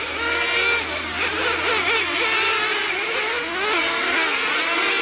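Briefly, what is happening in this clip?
Several nitro-engined radio-controlled race cars running on the track, their small glow-fuel engines buzzing and revving, the overlapping pitches rising and falling continually as the cars accelerate and brake.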